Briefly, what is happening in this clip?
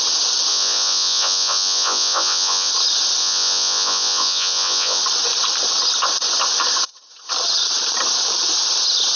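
Great tits feeding at a window bird feeder: faint pecking and scratching among peanuts and sunflower husks, with a few brief louder scuffles.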